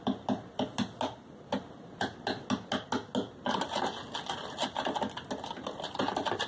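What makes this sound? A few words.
spoon stirring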